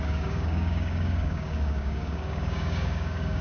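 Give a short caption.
A small river boat's engine running steadily under way, a low drone with a steady hum above it that dips slightly a few times.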